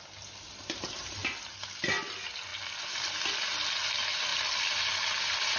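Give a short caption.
Chopped green beans tipped from a steel plate into a pan of potato wedges frying in oil, with a few sharp metal clinks.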